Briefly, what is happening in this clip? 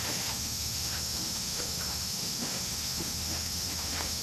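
Steady, high summer insect chorus over the low rush of flowing river water, with scattered small splashes and gurgles.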